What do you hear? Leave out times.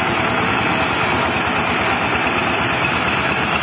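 Engine-driven band sawmill running steadily as its blade cuts lengthwise through a teak log.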